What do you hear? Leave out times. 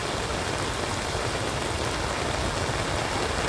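Heavy rain falling steadily on a wet paved street, a continuous even hiss and patter.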